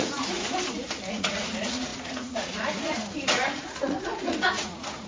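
Crinkling of a plastic popcorn bag and popcorn rustling as it is stuffed into gloves, with sharp crackles throughout, under the voices and laughter of people in the room.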